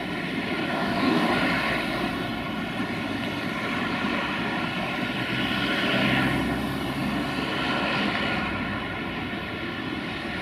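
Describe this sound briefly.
Road traffic on a city street: cars and buses driving past one after another, each swelling and fading over a steady hum.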